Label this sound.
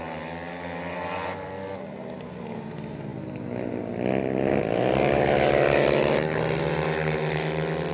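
ATV engine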